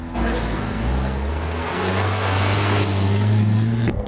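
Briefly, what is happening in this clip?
A motor vehicle driving past, its engine note rising as it speeds up over a growing hiss of tyre and road noise.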